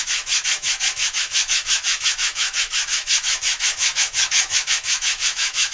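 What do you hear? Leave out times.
Small wooden blocks sanded by hand, rubbed back and forth on a flat sheet of sandpaper in quick, even strokes.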